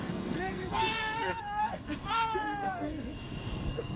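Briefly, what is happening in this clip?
Steady road traffic noise from a busy highway below.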